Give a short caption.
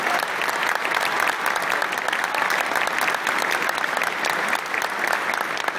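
Large banquet-hall audience applauding.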